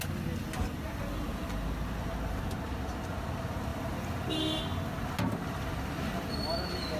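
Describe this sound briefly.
Steady low rumble of a gas wok burner and the street around it.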